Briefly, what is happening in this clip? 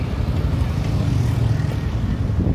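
Wind buffeting the microphone over a motor scooter's running engine while riding along a road.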